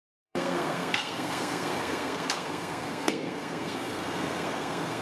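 A metal ladle knocking and scraping against an iron kadai of mutton a few times, over a steady rushing noise of the fire and cooking food; the sound drops out briefly just after the start.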